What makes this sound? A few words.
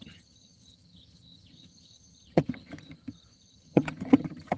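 cough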